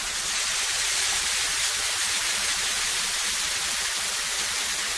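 Steady, even hissing noise with no rhythm or pitch, cutting in abruptly at the start and holding level throughout.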